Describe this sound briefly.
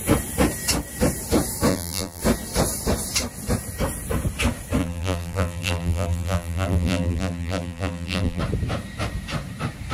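Steam locomotive working hard past the listener.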